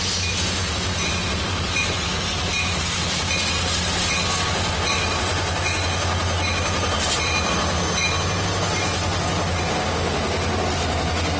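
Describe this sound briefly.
A diesel-hauled freight train passing close by.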